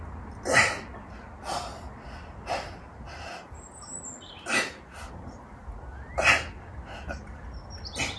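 Sharp breaths out, one with each rep of a barbell overhead press, about six in all a second or two apart. Small birds chirp faintly in the background.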